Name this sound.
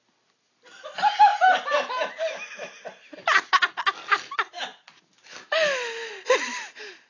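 laughter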